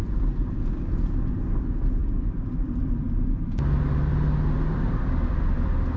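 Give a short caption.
Honda Civic's 1.4-litre four-cylinder petrol engine and tyre noise heard from inside the cabin while the car is driven at steady city speed.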